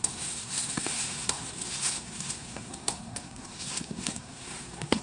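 A thin plastic carrier bag rustling and crinkling in irregular small clicks as a kitten moves and feeds inside it.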